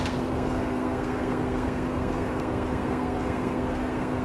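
A steady mechanical hum with a held low tone, with faint regular high ticks over it; a short loud hit right at the start.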